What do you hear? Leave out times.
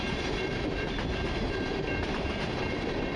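A long freight train's cars rolling past at a steady speed: a continuous rumble of steel wheels on rail with scattered clicks, and a thin, steady high ringing tone over it.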